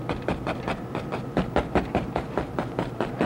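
Stiff bristle paintbrush tapping and dabbing oil paint onto a canvas, a quick, even run of soft taps several times a second.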